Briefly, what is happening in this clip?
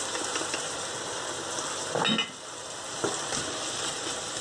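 Metal pepper mill grinding over a frying pan.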